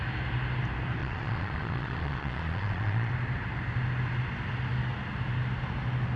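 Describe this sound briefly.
Twin turboprop engines of a taxiing PZL M28 Bryza running at a steady low hum.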